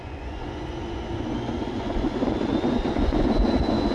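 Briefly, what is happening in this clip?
Twin 80 mm electric ducted fans of a Freewing MiG-29 RC jet spooling up for the takeoff roll. A high whine rises steadily in pitch and grows louder over a rushing noise.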